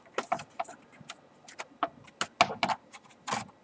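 Irregular sharp plastic clicks and snaps as a plastic guitar pick is worked around the edge of a laptop's plastic top cover, popping its retaining tabs loose.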